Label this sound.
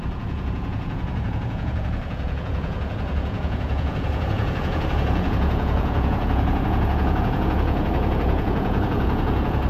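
truck engine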